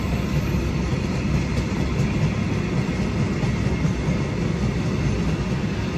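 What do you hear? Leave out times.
Freight train of open box wagons passing close by behind a diesel locomotive.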